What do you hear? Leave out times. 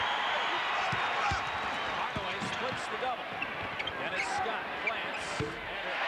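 A basketball bouncing on a hardwood arena floor, a series of low thumps under steady crowd noise, with short squeaks of sneakers on the court.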